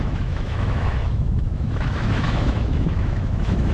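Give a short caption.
Wind buffeting an action camera's microphone during a descent of a ski run.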